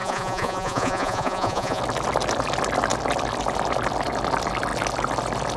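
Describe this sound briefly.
Pot roast broth with beef and vegetables bubbling steadily in the pot, a continuous hiss of many small bubbles popping.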